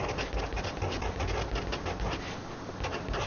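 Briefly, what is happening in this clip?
A person panting and breathing hard.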